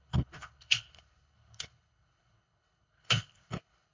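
Bypass secateurs cutting through the top of a Japanese white pine's trunk: a few faint clicks in the first two seconds as the blades bite, then one sharp snip a little over three seconds in as the cut goes through.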